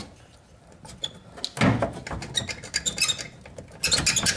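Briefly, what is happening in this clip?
Hands tugging and wiggling a stiff plastic H4 headlight connector off the back of a headlight.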